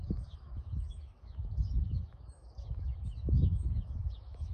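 Small birds chirping and singing over an uneven low rumble on the microphone.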